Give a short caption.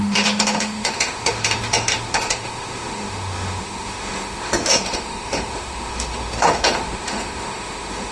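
Light metallic clicks and rattles from handling the Kalart Victor 16mm projector.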